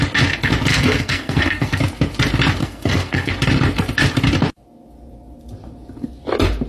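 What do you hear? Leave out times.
Electric popcorn maker with a clear dome: a steady hiss as the kernels heat.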